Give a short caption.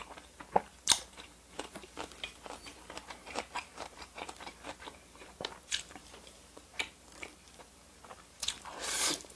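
Close-miked eating.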